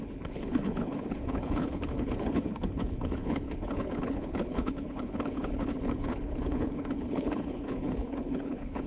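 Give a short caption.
Electric mountain bike being ridden along a trail: a steady rush of tyre and wind noise full of small clicks and rattles, over a constant low hum.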